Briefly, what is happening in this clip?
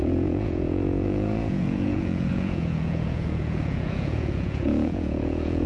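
Suzuki RM-Z250's single-cylinder four-stroke dirt bike engine under race load, its pitch rising and falling again and again as the throttle is opened and closed.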